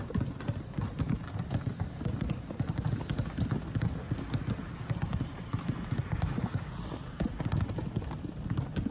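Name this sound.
basketball bounce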